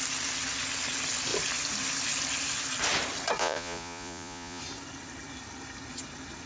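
Chicken, potatoes and carrots simmering in sauce in a frying pan, over a steady low hum. About three seconds in, an aluminium lid is set on the pan with a few quick metallic clanks, and the simmering sounds softer after it.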